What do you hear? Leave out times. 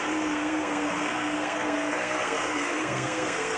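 Big-tire mud bog pickup's engine held at high revs as the truck churns through the mud pit.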